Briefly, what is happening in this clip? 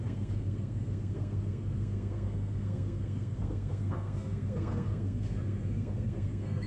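Steady low machine hum of a restaurant room, with a few faint clicks of chopsticks against a porcelain rice bowl.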